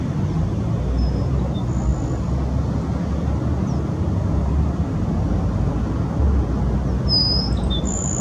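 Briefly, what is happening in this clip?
Birds chirping.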